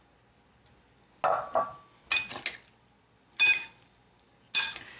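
A metal fork and spoon clink against a clear glass salad bowl as the salad is tossed. After a near-silent start, there are several separate clinks with a short ring, beginning about a second in.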